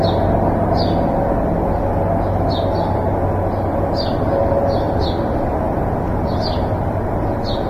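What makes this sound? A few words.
bird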